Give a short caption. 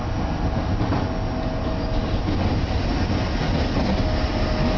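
Running noise of a Joban Line electric train heard from inside the carriage.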